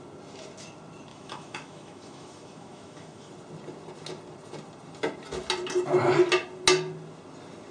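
Metal bread-machine baking pan from a Redmond RBM-M1902 being lifted out, turned over and knocked to free the baked loaf. A few faint clicks come first, then a short run of clattering metal knocks about five to seven seconds in.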